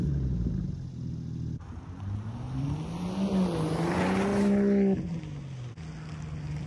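Exhaust of a Land Rover Defender P400's 3.0-litre turbocharged straight-six, muffler deleted and run through a single 3-inch pipe, as the SUV drives off and accelerates across a lot. The engine note first falls, then climbs to a loud peak about four and a half seconds in and cuts off abruptly, leaving a steady lower drone.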